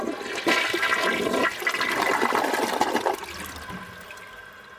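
A rush of water that starts suddenly, stays loud for about three seconds, then slowly fades away.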